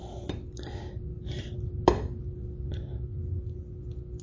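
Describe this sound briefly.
Small metal parts clinking and tapping as A-arm thrust washers, dust caps and bolts are handled.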